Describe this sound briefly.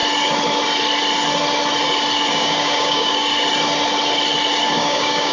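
Electric hand mixer with a whisk attachment running steadily at one speed, whipping heavy cream into whipped cream.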